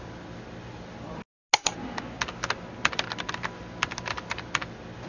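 Computer keyboard typing: an irregular run of quick key clicks starting about one and a half seconds in, the first click the sharpest.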